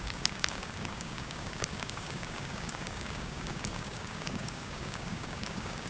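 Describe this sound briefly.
Rain and fireplace ambience: a steady hiss of rain with scattered sharp crackles and pops throughout.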